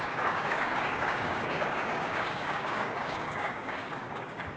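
Audience applauding in a large hall, the clapping dying away near the end.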